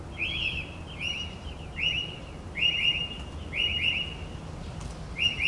Kendale Lakes, FL, USA - Morining Seranade
Clear bright morning
Residential area
Mockingbirds